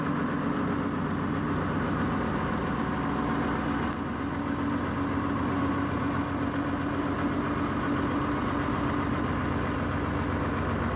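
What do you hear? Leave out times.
Peterbilt semi tractor's diesel engine idling steadily.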